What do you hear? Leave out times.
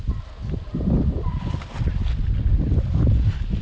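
Wind gusting on the microphone, a rumbling buffeting that rises and falls throughout. Faint, short broken calls sound in the distance, and there are a few sharp clicks.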